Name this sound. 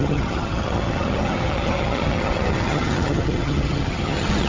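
diesel locomotive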